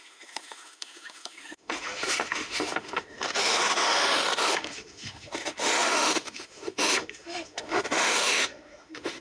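Abrasive rubbing on the restored pocket knife: a run of long scraping strokes, each about half a second to a second, beginning about two seconds in after a quiet start with a few light ticks.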